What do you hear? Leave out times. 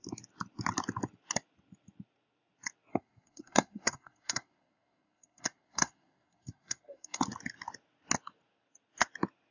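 Computer keyboard typing.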